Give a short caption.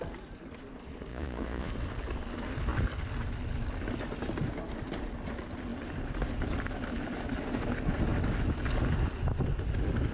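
Mountain bike riding down a dirt trail: wind buffeting the GoPro microphone, with tyre noise and scattered clicks and rattles from the bike over bumps.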